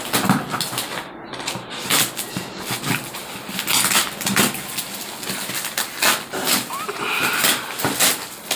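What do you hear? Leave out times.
Parcel packaging being cut and opened by hand: a knife working through plastic and cardboard.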